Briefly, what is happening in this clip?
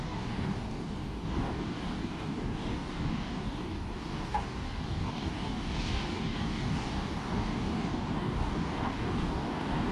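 Ocean surf breaking on the shore, a steady rushing wash, with wind buffeting the microphone.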